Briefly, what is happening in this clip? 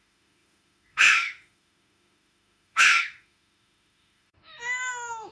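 A series of animal calls.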